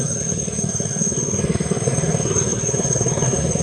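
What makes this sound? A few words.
engine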